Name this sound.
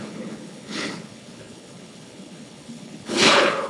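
breathing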